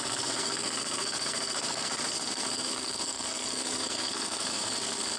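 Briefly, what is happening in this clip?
Stuart Model 2A single-cylinder oscillating model steam engine running fast on compressed air: a rapid, even chuffing of the exhaust over a steady hiss of air.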